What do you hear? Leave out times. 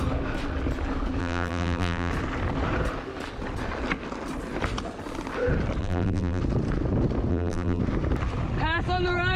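A 2016 Giant Reign mountain bike ridden fast down a rocky dirt trail. Wind buffets the microphone over the steady rumble and rattle of tyres and frame on loose stones.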